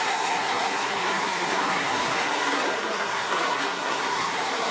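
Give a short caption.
JR Shikoku KiHa 32 diesel railcar pulling away from the platform and rolling past, its diesel engine running steadily under load as it moves off.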